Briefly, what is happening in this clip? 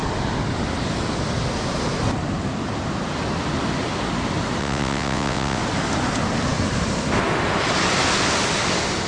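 Ocean surf breaking and washing up a sandy beach, a steady roar of waves with wind rumbling on the microphone.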